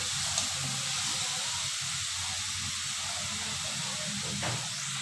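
Shredded cabbage and onion sizzling in a wok over high heat, a steady hiss as the momo filling is sautéed.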